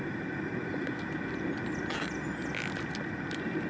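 Plastic freezer bag and zip tie being handled, with two brief crinkles a little past the middle, over a steady low background rumble.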